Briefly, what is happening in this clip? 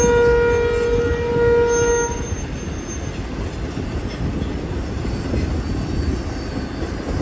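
Snow-filled Nathan K3L air horn on a BNSF freight locomotive sounding four blasts: long, long, short, long. Under it runs the rumble and clickety-clack of a passing freight train.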